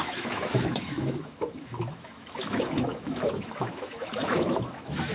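Small waves lapping and splashing against the hull of a drifting boat, with scattered light knocks.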